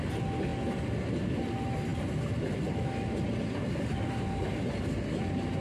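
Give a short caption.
Empty flat freight wagons rolling past on the rails with a steady clatter of wheels over the track.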